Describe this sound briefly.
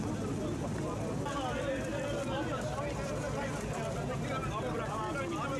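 Several people talking and calling out over one another, with a steady low rumble underneath.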